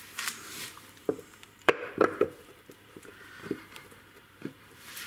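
Scattered clicks and knocks, the loudest two about two seconds in, as a new metal-shielded ball bearing is handled and set into the bearing seat of a washing machine's plastic tub half.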